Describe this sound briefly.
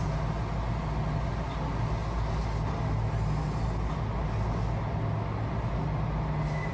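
Kintetsu Osaka Line express train running, heard from inside the passenger car.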